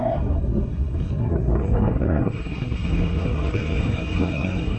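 Electric fishing reel's motor whining steadily as it winds in line, starting about two seconds in and edging slightly up in pitch, over a constant low rumble with wind on the microphone. A short beep sounds right at the start.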